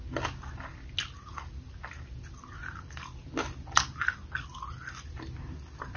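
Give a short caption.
Close-miked chewing of a bite of frozen red bean and taro ice cream bar with the side teeth.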